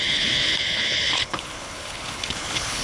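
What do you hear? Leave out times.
Electric motor of a cordless power drill whining as it drives a homemade go-kart.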